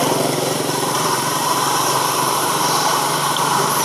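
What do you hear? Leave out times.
A small engine running steadily in the background as a low hum that slowly fades.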